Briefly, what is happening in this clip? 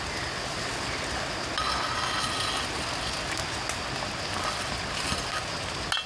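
Soup simmering in an iron wok over a wood fire, a steady hiss with a few sharp clicks.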